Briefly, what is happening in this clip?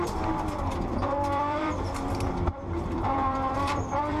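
Nissan R32 Skyline's engine heard from inside its stripped-out cabin, revving up through the gears and dropping back again several times as it is driven hard, with the pitch climbing, breaking at each shift and settling.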